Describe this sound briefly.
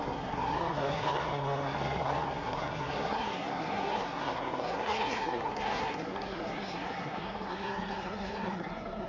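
Airbus AS350B3 Ecureuil helicopter, powered by a single Turbomeca Arriel 2B turboshaft, flying low overhead with a bambi bucket slung beneath; its rotor and turbine run continuously.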